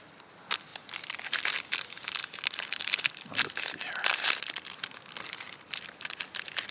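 Plastic wrapper of a Wasa Sandwich crispbread snack crinkling and rustling as it is handled and opened, a dense run of crackles starting about half a second in.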